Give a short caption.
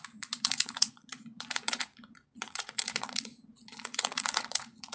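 Plastic gummy-candy bag crinkling in irregular bursts as it is handled and turned in the hands.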